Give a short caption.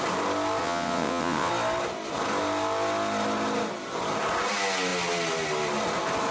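Suzuki GT500 two-stroke twin revving up and down through its range under load on a dyno, with several rising and falling sweeps in pitch and brief drops in between. The uploader says the engine is fuelling too lean at the top end, with pilot jets that are too small.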